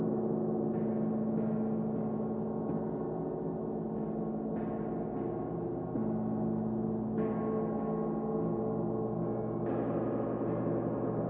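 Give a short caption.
Large hanging gongs, one of them a Paiste, struck with mallets.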